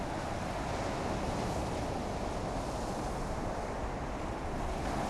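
Steady rushing outdoor noise of wind and water, even throughout, with no distinct events; the wading heron itself makes no sound.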